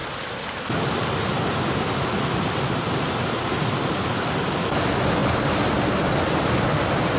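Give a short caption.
Small waterfalls and cascades pouring over rock ledges into pools: a steady rush of falling water. It comes in several short takes whose loudness jumps at each cut.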